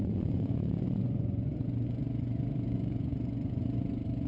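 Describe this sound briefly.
ATV engine running under load on a muddy trail.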